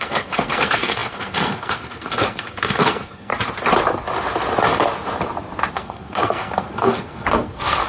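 A pound of shredded cheese being added to a full stockpot of tortilla strips and chicken: light, irregular crinkling and tapping, a few strokes a second.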